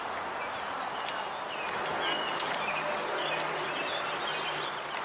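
Open-air ambience on a calm river: a steady hiss of wind and water, with faint short high chirps and a few light clicks.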